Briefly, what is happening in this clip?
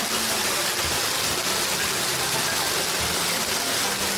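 Water spraying from a hose nozzle in a steady hissing jet, washing down a vehicle.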